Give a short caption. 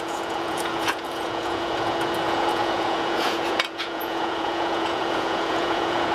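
Steel hand tools being handled on a steel anvil.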